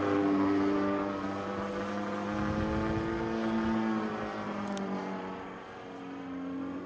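Radio-controlled model aerobatic plane's motor and propeller droning steadily as it flies overhead, the pitch slowly drifting down and up as it passes. It grows fainter from about five and a half seconds in as the plane moves further away.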